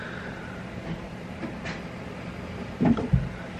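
Steady low hum of room background noise, with a brief soft thump about two and a half seconds in.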